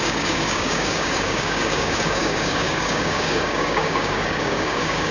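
A whisk stirring a white sauce in a stainless steel saucepan on a gas hob: a steady scraping hiss with a faint regular rhythm. A short click near the end.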